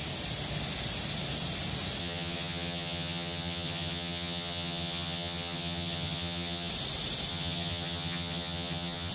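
Cicadas in the distance buzzing in a steady, high-pitched chorus.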